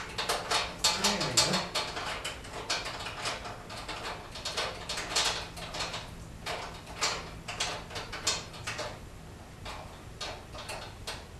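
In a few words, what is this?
metal hardware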